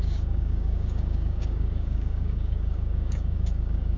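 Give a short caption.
Truck engine idling, a steady low rumble heard from inside the cab, with a few faint clicks of chewing on top.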